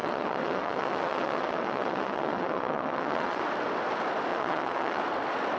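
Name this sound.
wind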